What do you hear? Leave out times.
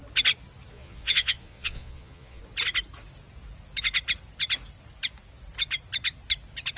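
Young common mynas calling over and over while being hand-fed: short begging calls in irregular bursts.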